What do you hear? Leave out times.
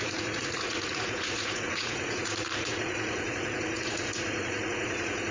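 Metal spoon clinking and scraping against a steel bowl and a plastic jar while scooping a thick paste onto sliced onions.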